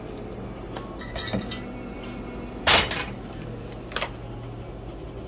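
A steel saucepan and spoon being handled: a few light clinks, then a louder short clatter about two and a half seconds in as the pan goes onto the electric coil burner, and a sharp click about a second later. A steady low hum runs underneath.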